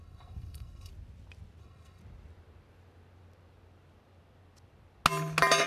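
A brick dropped from chest height hits a polymer AK magazine lying on a steel plate, giving one sharp impact about five seconds in followed by a brief metallic ring from the plate. The blow punches a hole right through the magazine's body.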